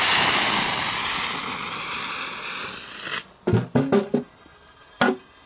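Lit fuse of a Jorge smoke bomb hissing as it burns, starting suddenly and fading over about four seconds. Then a few short, sharp clicks and knocks, with abrupt cuts to silence between them.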